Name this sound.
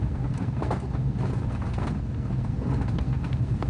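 room hum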